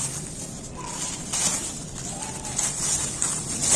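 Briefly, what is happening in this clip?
Thin clear plastic bags crinkling and rustling as hands unfold and spread them out, the rustle swelling and fading with each movement.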